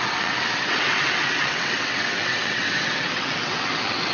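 Steady industrial background noise of a steel fabrication shop: an even rushing noise with no distinct knocks or tones.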